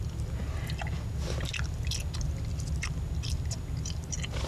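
Gum chewing close to the microphone: soft, irregular mouth clicks and smacks.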